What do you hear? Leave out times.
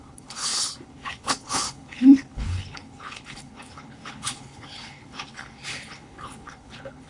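Close-miked eating sounds: wet chewing and mouth smacks of rice, fish and stir-fried greens, mixed with soft squishes of fingers working the food on the plate. The sounds come as irregular short clicks and smacks.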